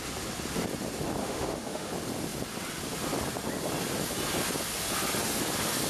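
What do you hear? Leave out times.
Victorian Railways R class 4-6-4 steam locomotive R711 passing close by, chuffing with hissing steam.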